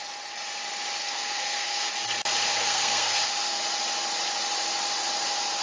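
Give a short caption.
CNC milling machine's end mill cutting the rear-sight pocket into a pistol slide: a steady machining noise with a constant tone and a high hiss, shifting slightly a few times as the cut goes on.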